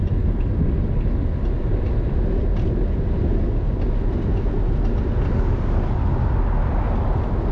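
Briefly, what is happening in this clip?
Steady wind rush on a GoPro HERO9 Black's microphone and bicycle tyres rolling on asphalt, with scattered light ticks.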